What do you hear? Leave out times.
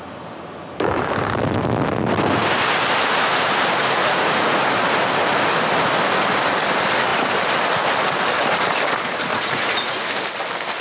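Dynamite charge blasting rock.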